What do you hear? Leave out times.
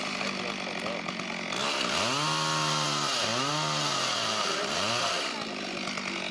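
Gas chainsaw cutting into a block of wood, the engine revving up and down over and over.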